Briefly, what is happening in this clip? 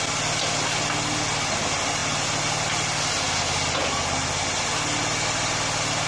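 Engine of a homemade mini wheel loader running steadily, its pitch shifting as the machine drives and manoeuvres, with a few sharp clicks.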